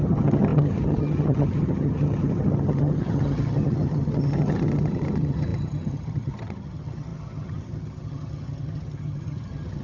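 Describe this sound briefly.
Motorcycle ride heard from the rider.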